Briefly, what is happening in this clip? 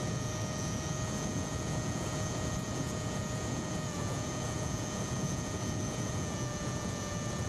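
T-Motor F80 Pro brushless motor spinning a 6040 propeller in cruise flight: a steady propeller whine over a rush of wind.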